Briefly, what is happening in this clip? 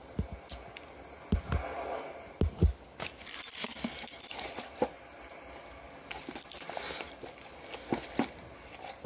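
Irregular light clicks, jingly clinks and short rustles of small objects being handled, scattered through with brief pauses between them.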